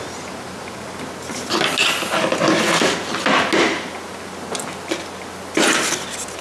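Handling noise on a repair workbench as objects are picked up and set down: rustling and light clicks about two seconds in, two sharp knocks soon after, and one more knock near the end.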